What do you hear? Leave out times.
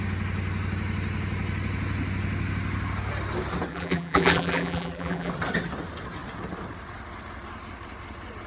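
Heavy machine engine running steadily.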